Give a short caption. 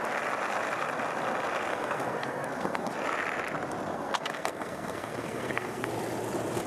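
Skateboard wheels rolling over rough concrete, a steady gritty rumble broken several times by sharp clacks of the board popping, landing and grinding a ledge.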